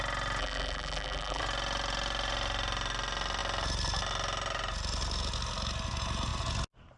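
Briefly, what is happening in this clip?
Homemade plate compactor driven by an electric vibration motor, running over loose asphalt crumb: a steady low hum with a continuous rattle.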